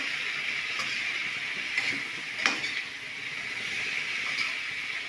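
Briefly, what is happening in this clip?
Tofu cubes sizzling steadily in a wok while a metal spatula stirs them, scraping and clicking against the pan.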